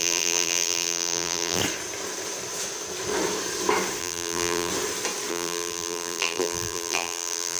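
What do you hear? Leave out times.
Boiled black chickpeas frying in ghee with spices, sizzling steadily, while a spoon stirs them in the pot.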